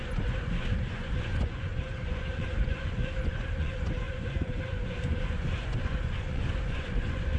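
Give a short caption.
Wind rushing over the camera microphone at speed, with knobby mountain-bike tyres rolling fast on asphalt and giving a steady hum.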